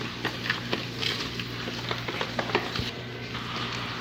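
A utensil stirring a runny mixture of milk, oil, sugar and margarine in a plastic bowl: irregular small taps and scrapes against the bowl with liquid swishing, easing off about three seconds in.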